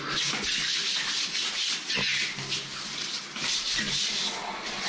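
A bare hand rubbing and wiping across smooth marble-pattern wall tiles in a run of short, quick swishing strokes.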